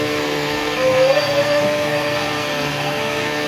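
Upright vacuum cleaner running with its hose attachment in use: a steady motor hum and whine, its pitch rising slightly for about a second partway through.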